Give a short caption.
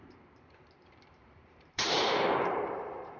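GSG 1911 .22LR semi-automatic pistol being fired: a single shot.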